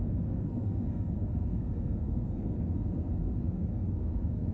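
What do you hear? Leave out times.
Steady cabin noise of an Airbus A320-family airliner in flight, heard from a window seat over the wing: the even rush of turbofan engines and airflow, heaviest in the low end, with faint steady tones riding on top.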